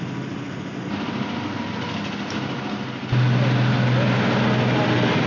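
A machine running steadily, with a much louder, deeper drone cutting in about three seconds in.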